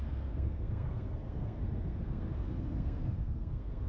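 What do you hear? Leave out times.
Off-road vehicle driving on a snow-covered road: steady engine and tyre rumble mixed with wind buffeting the microphone.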